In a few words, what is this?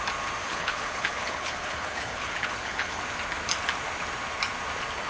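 model train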